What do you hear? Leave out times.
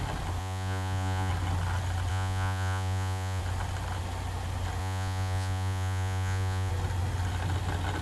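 Dell Latitude D610 laptop running, picked up by a phone resting on its chassis: a steady low hum with a faint whirr.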